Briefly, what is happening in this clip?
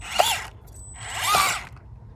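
Electric motor and gear drive of a scale Ford Bronco RC rock crawler whining under throttle.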